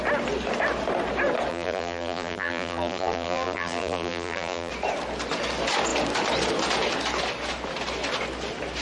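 Horses' hooves clopping and shuffling on a dirt street, mixed with the indistinct voices of a crowd.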